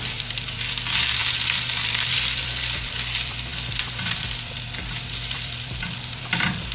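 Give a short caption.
Chopped onions frying with a faint sizzle in a flat pan over a gas burner, the onions caramelizing.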